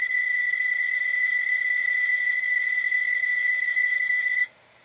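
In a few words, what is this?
hard drive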